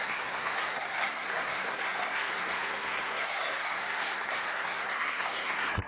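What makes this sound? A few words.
audience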